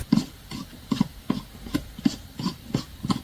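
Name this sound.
screwdriver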